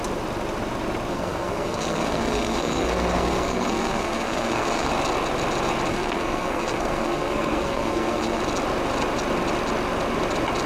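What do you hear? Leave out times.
Road and engine noise inside a car's cabin driving on a wet motorway, with a steady low drone that comes and goes.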